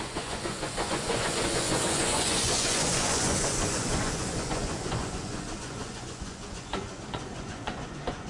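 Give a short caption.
Steam locomotive 21C127 'Taw Valley', a three-cylinder Bulleid West Country Pacific, working a passenger train as it approaches.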